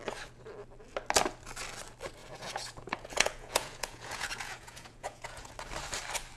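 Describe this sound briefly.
Food wrapping and packaging crinkling and tearing as it is handled and opened, with irregular sharp crackles throughout.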